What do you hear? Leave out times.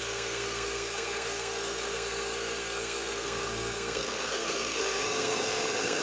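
BVI Jig Saw Jr. tabletop scroll saw running steadily, its blade cutting through a thin wooden stick held pressed down on the table. It gets louder at times as the cut goes on.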